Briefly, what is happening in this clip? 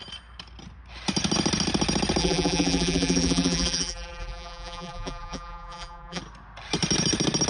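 Bosch Brute Turbo electric breaker hammer pounding and breaking up concrete with a fast, even hammering rattle.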